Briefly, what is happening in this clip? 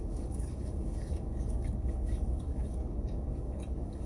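A person chewing and biting into a crispy fried chicken sandwich.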